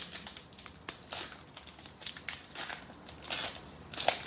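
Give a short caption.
Foil wrappers of 2020 Panini Select football card packs being torn open and crinkled by hand.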